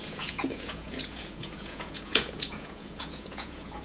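Raw celery being chewed close to the microphone: a series of crisp crunches, the loudest right at the start and two more about two and a half seconds in.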